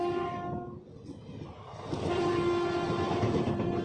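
WAP-4 electric locomotive's horn sounding as the train passes at speed, its pitch dropping slightly, cutting off about a second in, then a second blast from about two seconds in. Under it the coaches rush past with a steady rolling rattle of wheels on rail.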